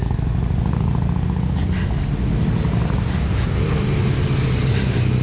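Motorcycle engine running steadily while under way, with wind and road noise over it.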